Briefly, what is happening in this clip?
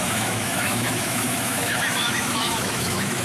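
A 1965 Chevelle SS's engine running steadily as the car drives slowly past, with voices in the background.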